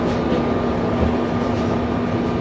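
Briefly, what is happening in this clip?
Steady mechanical hum of a standing passenger train heard at its open doorway.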